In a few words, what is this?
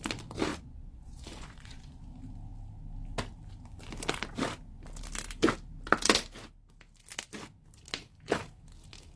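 slime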